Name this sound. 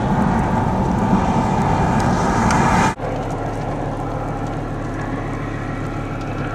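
wind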